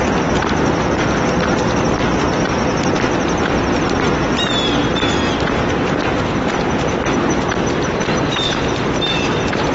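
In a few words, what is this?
footsteps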